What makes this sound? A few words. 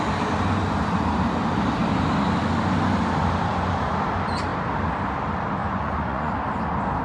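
traffic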